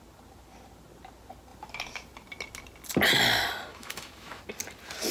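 A person drinking water from a glass mason jar: near-silent swallowing, then a few light clicks and two breathy exhales after the drink, the first louder, about three and five seconds in.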